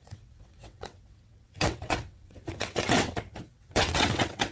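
Metal casing of a Nissan Leaf battery module scraping and clicking against the metal threaded rods as it is slid down them onto the module below. There are a few faint clicks at first, then three short spells of rattling and scraping in the second half.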